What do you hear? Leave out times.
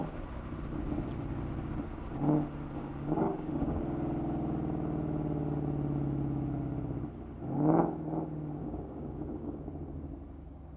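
Ford Mustang GT's 5.0 V8 through a Corsa Sport cat-back exhaust, heard from a camera mounted low outside the car. It cruises.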